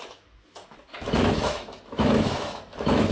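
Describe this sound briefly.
Recoil starter cord of a Husqvarna 40 two-stroke chainsaw being pulled: a run of shorter, quicker pulls.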